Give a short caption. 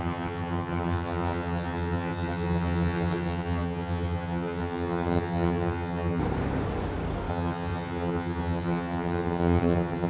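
Freightliner Classic semi truck's Detroit diesel engine pulling down the highway, heard from outside the cab, its pitch stepping up and dropping back several times.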